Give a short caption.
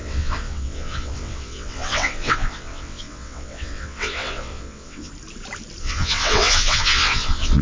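Water sloshing and splashing around someone wading through a river, with wind rumbling on the microphone.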